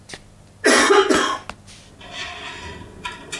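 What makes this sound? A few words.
cough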